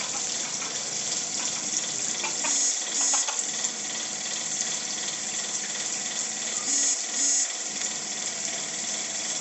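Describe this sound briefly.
Steady running and splashing of pond water.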